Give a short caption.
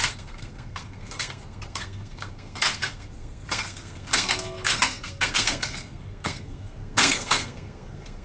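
Irregular clicks and clatter of plastic and metal parts being handled and fitted inside the open paper path of a Xerox WorkCentre 7500-series copier, over a low steady hum.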